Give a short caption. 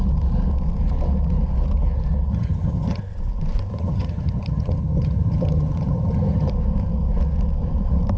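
Bicycle ridden at race pace: a steady rush of wind on the microphone over the rumble of the tyres.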